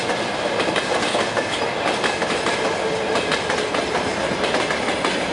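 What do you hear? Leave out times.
A long freight train of open gondola wagons and timber flatcars rolling past at speed: a steady rumble and clatter of steel wheels on the rails, with the clickety-clack of wheels crossing rail joints.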